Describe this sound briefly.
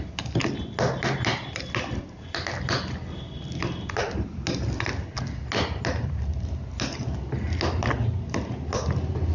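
A spoon clicking and tapping irregularly against a bowl as a thick gram-flour pakoda batter is stirred and beaten.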